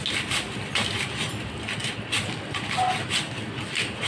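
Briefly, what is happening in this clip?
A hand squishing and kneading chicken pieces in a wet cornflour batter in a steel bowl.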